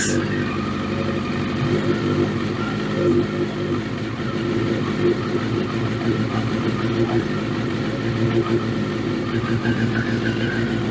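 2003 Suzuki Hayabusa's fuel-injected inline-four engine idling steadily on a freshly installed replacement fuel pump.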